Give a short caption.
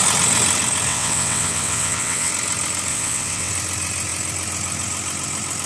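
Ford New Holland 8360 tractor's six-cylinder diesel engine idling steadily, with a steady high whine over the engine note.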